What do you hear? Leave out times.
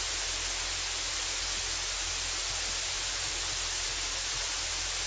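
Loud, steady static hiss across the whole range, with a low electrical hum underneath; no distinct events.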